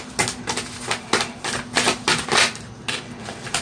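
Tarot deck being shuffled by hand: an irregular run of quick card riffles and snaps, the loudest about two and a half seconds in.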